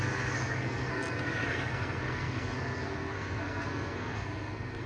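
Passenger train running slowly along the track: a steady low hum over a rumble, easing off slightly.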